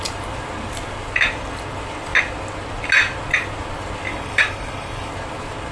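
Five short, sharp, wet clicks from fingers tearing a luchi and dipping it into chicken curry in a small glass bowl, spaced under a second apart. The third click, as the hand reaches into the bowl, is the loudest.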